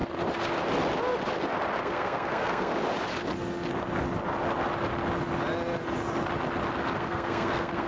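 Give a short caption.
1990 Evinrude 25 HP two-cylinder two-stroke outboard running steadily at cruising speed with the boat under way, and wind buffeting the microphone. The engine is a healthy one with a freshly rebuilt carburetor.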